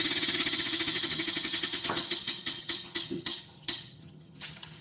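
Tabletop prize wheel spinning, its pointer ticking against the pegs: rapid clicks that slow and spread out over about four seconds as the wheel coasts to a stop.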